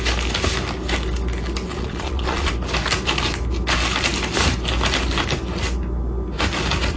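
Plastic shrink-wrap crinkling and rustling as a cat paws and noses at a wrapped tray of cans, in a run of crackly rustles with a short lull about five and a half seconds in.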